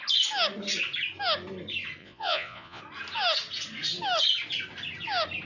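Parakeets calling in an aviary, likely plum-headed parakeets: a steady run of short falling chirps, about two a second, with other calls overlapping higher up.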